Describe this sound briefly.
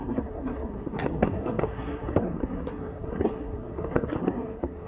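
Many fireworks and firecrackers going off at once: a steady rumble of distant bangs with frequent sharper cracks.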